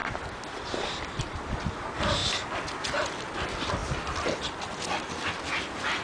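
American bulldog panting hard up close, a quick run of breaths at the start, then dogs running and scuffling with a few short whimpers.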